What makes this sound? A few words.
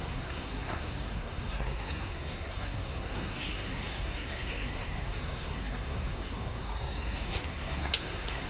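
bird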